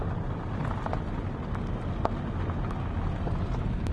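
Inside a moving car: a steady low rumble of engine and road noise with wind, and scattered light rattles and knocks.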